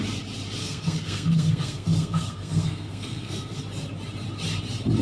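Board duster rubbing across a chalkboard, a run of quick back-and-forth wiping strokes as chalk writing is erased.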